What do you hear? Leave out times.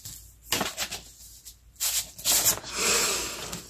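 A woman sniffling and breathing shakily while crying.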